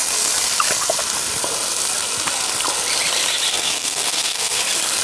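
Churrascos (thin beef steaks) sizzling as they fry: a steady, even hiss with a few faint ticks.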